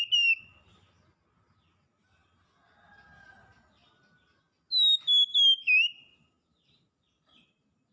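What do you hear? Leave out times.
Oriental magpie-robin singing.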